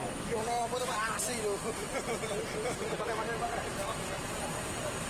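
People talking close by over the steady running of an idling Mercedes-Benz coach engine.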